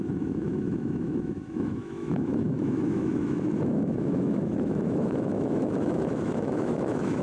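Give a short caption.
2021 Yamaha YZF-R1's crossplane inline-four engine running hard under a noisy rush of wind on the bike-mounted microphone, its pitch rising and falling with the throttle through the corners.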